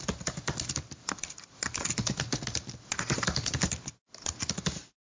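Computer keyboard keys clicking as a password is typed, in quick runs of keystrokes with short pauses between, stopping shortly before the end.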